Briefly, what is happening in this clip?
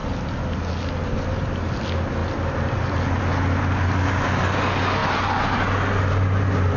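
Steady low rumble of road traffic. Two vehicles pass by, each swelling and fading away.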